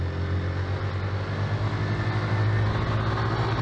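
Motorcycle engine running steadily under way, heard from the riding bike with road and wind noise; a low drone that swells slightly a couple of seconds in.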